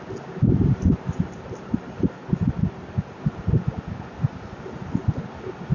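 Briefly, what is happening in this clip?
Stylus strokes and taps on a pen tablet while handwriting, heard as a run of short, irregular low thumps.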